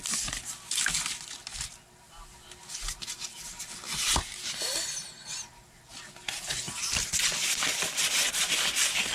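Foil Pokémon booster pack crinkling as it is torn open and handled, starting about six and a half seconds in. Before it come two sharp clicks.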